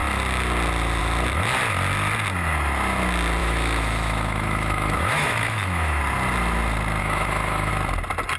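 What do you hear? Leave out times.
Dirt bike engine ridden hard, its pitch climbing and falling several times as the throttle is opened and closed through the gears.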